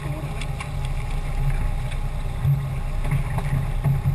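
Low steady rumble on a small open fishing boat, with several sharp knocks against the hull and water splashing near the end as a snoek is hauled up to the side by handline.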